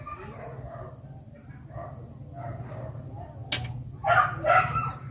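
A single sharp click about two-thirds of the way in as the DMD chip is freed from its unlocked socket on the projector's formatter board, over a low steady hum; just after the click come indistinct background vocal sounds.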